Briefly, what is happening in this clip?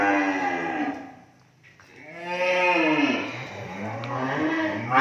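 Cattle mooing: three long moos one after another.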